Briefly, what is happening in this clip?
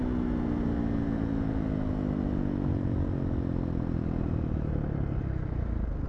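Husqvarna FE 501's single-cylinder four-stroke engine, heard on board through an FMF full exhaust.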